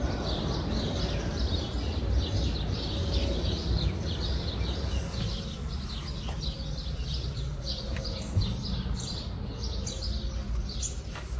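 Many small birds chirping: a busy stream of short, high chirps over a low steady background rumble.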